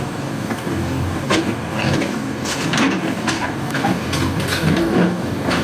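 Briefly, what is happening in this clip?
JCB 3DX backhoe loader digging with its backhoe arm. Its diesel engine runs steadily under load, with irregular clanks and scrapes as the bucket works through soil and stones.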